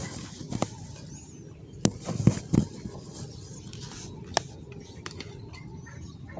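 A few irregular sharp knocks and clicks, with a small cluster of them about two seconds in.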